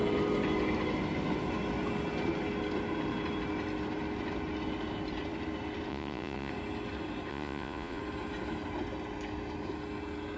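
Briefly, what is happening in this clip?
JCB Fastrac tractor running under load, pulling a Lemken combination drill through tilled soil.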